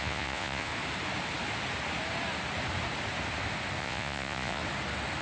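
Steady, even sound of shallow floodwater flowing along and down a concrete creek channel.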